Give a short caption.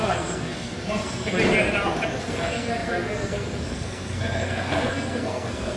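Electric RC racing cars' motors whining around an indoor track, the pitch rising and falling with throttle as they accelerate and brake. Voices in the hall sound alongside.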